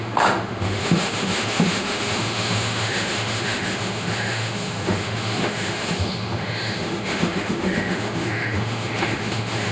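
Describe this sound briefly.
Soapy steel wool scrubber rubbing back and forth over a glass-top gas stove, its burner cap and knobs: a steady, scratchy scrubbing.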